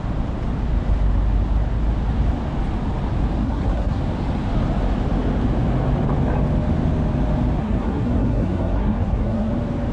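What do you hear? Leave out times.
City street traffic on wet roads: a steady noise of cars passing with tyre hiss and a low rumble.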